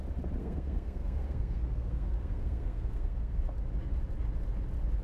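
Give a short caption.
Cabin noise of a four-wheel drive under way on a dirt track: a loud, steady, deep rumble of engine and tyres.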